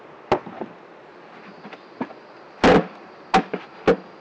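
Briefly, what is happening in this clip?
Wooden beehive boxes knocking as they are handled and set down.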